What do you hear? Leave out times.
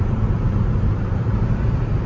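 Cabin noise of a Kia Stinger driving along a street: a steady low road and engine hum, broken a few times by short low thumps.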